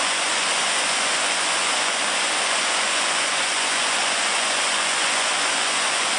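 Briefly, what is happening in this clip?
Bigăr waterfall: water pouring in many thin streams over a moss-covered rock dome, a steady, even rush of falling water.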